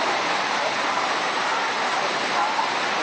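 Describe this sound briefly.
Steady, loud rush of water from a FlowRider sheet-wave machine: a thin sheet of water pumped at speed up the sloped riding surface, churning into white foam at the crest.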